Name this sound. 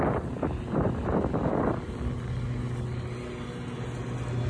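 wind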